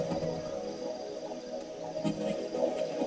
cologne, stadtgarten, parkradio installation
temporäre parkradio installation im rahmen von plan06 - artist: fs
project: klang raum garten/ sound in public spaces - in & outdoor nearfield recordings
6 May 2008, 21:56